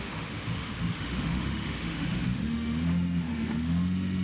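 Toyota Hilux pickup's engine labouring through deep mud, its pitch rising and falling with the throttle and getting louder after a couple of seconds, over the slosh of churned mud and water.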